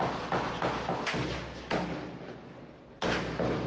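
Gunshots in a recording of a street shootout: about five sharp reports at uneven gaps, each trailing off, the loudest a little after two and a half seconds in. A voice is heard faintly under them.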